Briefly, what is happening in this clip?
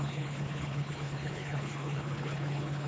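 Large band sawmill running with a steady low hum while its blade saws through a huge log.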